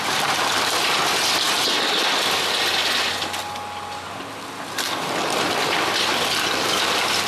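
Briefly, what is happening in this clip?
Excavator demolishing a wood-framed building: a long run of crunching, splintering and falling debris over the steady hum of the machine's engine.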